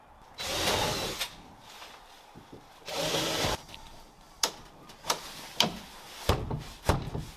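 Plywood panel being fitted into a wooden frame and held with bar clamps: two brief scraping sounds, then a string of sharp clicks and wooden knocks, some with a dull thud, in the second half.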